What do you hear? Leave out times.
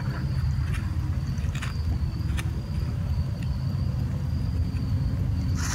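Crickets trilling steadily on one high note, over a constant low rumble.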